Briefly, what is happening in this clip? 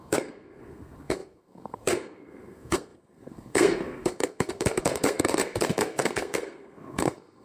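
Willow Explosion 500 g firework cake firing salutes and shells.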